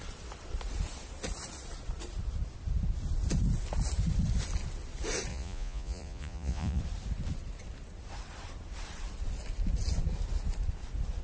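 Gloved hands scooping and crumbling soil in a planting hole: faint rustling and soft thuds, with a few sharper clicks.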